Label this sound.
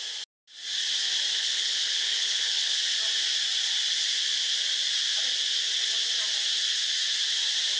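insects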